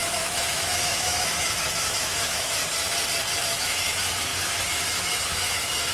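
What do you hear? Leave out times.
Bachmann 00 gauge GWR 56xx 0-6-2 tank engine model running slowly, its electric motor giving a steady, slightly noisy whirr with a faint whine as it hauls a short goods train of wagons along the track.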